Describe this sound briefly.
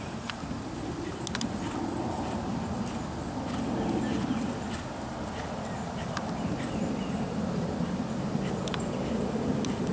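Horse cantering on a sand arena, its hoofbeats dull, rolling thuds on the soft footing.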